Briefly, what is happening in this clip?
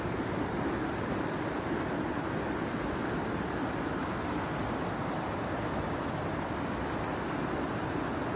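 Water pouring over a low, rocky spillway waterfall and rushing through the shallow creek below it: a steady, unbroken rush.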